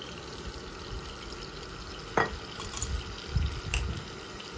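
Steady watery hiss of a pot of zucchini cooking in broth as tomato passata is poured in from a bottle. A sharp clink comes about halfway through, then a few soft knocks.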